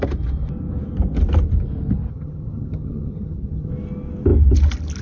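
Low rumble of wind on the microphone and water against a kayak, with scattered small clicks and knocks from fishing gear being handled; a louder rush of noise comes about four and a half seconds in.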